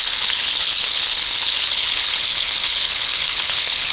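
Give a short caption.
Angus beef steaks sizzling in a 10-inch cast iron grill pan: a steady frying hiss with a few faint pops.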